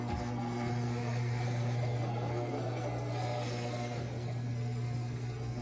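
Electric garage door opener running as it raises a sectional garage door: a steady low motor hum with rumbling from the door and its rollers, cutting off right at the end as the door stops.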